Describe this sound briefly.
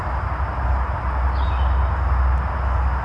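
Outdoor woodland ambience.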